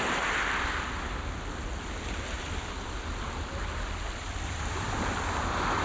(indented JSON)
{
  "title": "P.º del Mediterraneo, Altea, Alicante, Hiszpania - (27) Helicopter low above the beach",
  "date": "2016-11-08 17:06:00",
  "description": "Binaural recording of a helicopter low above the beach.\nrecorded with Soundman OKM + ZoomH2n\nsound posted by Katarzyna Trzeciak",
  "latitude": "38.60",
  "longitude": "-0.05",
  "altitude": "5",
  "timezone": "Europe/Madrid"
}